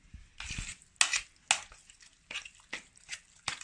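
A utensil stirring a wet mixture of grated zucchini, eggs, cheese and herbs in a bowl: irregular scrapes and taps against the bowl, a few a second.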